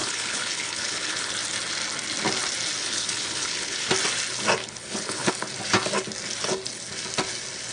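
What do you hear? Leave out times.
Vegetables sizzling in a miniature aluminium wok while a wooden spatula stirs them, scraping and tapping against the pan.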